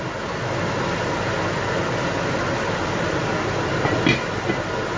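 Kitchen range hood fan running steadily. About four seconds in, a single clink as the cast-iron lid is set onto the casserole.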